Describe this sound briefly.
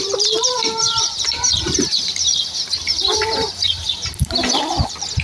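Free-range Sasso chickens clucking softly while they forage.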